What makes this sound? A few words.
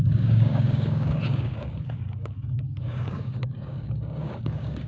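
motor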